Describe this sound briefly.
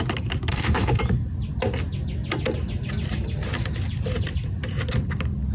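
Screwdriver working worm-drive hose clamps on an intake pipe's rubber coupler, giving a scattered run of small metal clicks and scrapes over a steady low hum.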